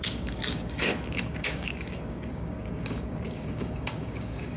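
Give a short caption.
Close-miked chewing and mouth sounds of a man eating salted egg shrimp and rice: many short, wet clicks and smacks at an irregular pace.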